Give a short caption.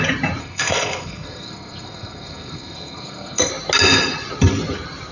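A spoon knocking and scraping against a serving bowl while coleslaw is mixed.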